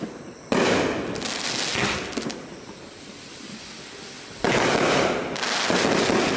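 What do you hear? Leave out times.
A 23-shot consumer firework cake firing.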